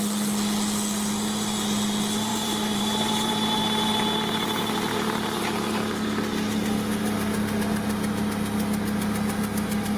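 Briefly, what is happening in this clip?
Engine of a large truck-mounted snowblower running steadily while it blows snow, a constant low drone.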